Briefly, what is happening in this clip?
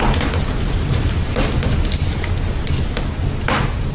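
Wood fire crackling.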